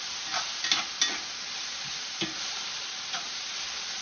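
Sliced onions and mushrooms sizzling steadily in a hot cast-iron skillet, with a few sharp clicks and scrapes of a utensil against the pan as they are stirred, the loudest about a second in.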